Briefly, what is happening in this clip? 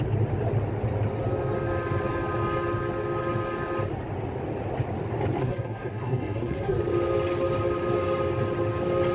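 Steam whistle of a miniature live-steam locomotive sounding a chord of several tones in long blasts.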